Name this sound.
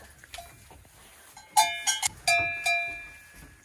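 goat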